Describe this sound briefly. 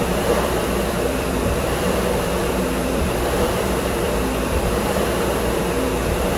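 Concept2 SkiErg's air-resistance fan flywheel whirring steadily.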